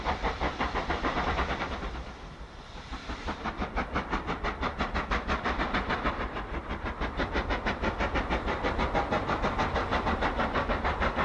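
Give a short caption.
LMS Black Five 4-6-0 steam locomotive working hard with a heavy train, its two-cylinder exhaust giving a rapid, even bark with a hiss of steam, growing louder as it approaches.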